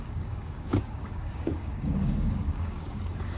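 Fabric cover being pulled back off the bedding of a plastic worm bin: soft handling and rustling over a low rumble, with a sharp click about half a second in and a fainter one shortly after.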